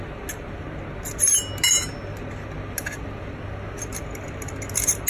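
Sharp metal-on-metal clinks of a wrench and steel bolts as the through-bolts are taken out of a starter motor. There is a pair of ringing clinks about one and a half seconds in, a light tick around three seconds, and another pair near the end.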